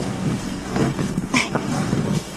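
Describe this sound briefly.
Snow being dug and scraped away by hand and by a golden retriever at the mouth of a snow cave.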